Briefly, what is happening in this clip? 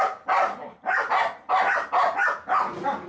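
A dog barking over and over in quick bursts.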